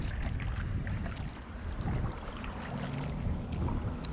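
Kayak paddle strokes splashing and dripping in calm water, with wind buffeting the microphone.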